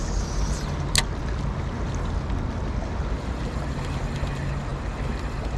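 Steady rushing of the river current, with a single sharp click about half a second in.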